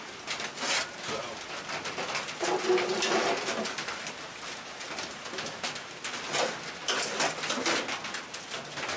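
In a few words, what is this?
rain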